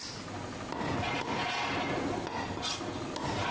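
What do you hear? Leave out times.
Chinese cleaver chopping raw bullfrogs into pieces on a thick wooden chopping block.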